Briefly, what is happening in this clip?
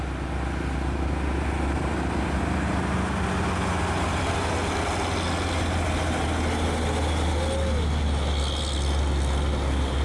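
Old Mitsubishi Fuso truck's diesel engine running steadily as it drives past, a low drone over road traffic noise.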